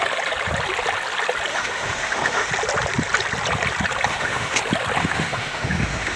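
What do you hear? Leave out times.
Shallow, rocky stream flowing over stones: a steady sound of running water.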